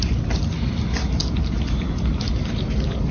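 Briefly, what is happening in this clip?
Cats chewing and biting into cooked chicken and fish, with many small irregular clicks from their mouths working at the meat.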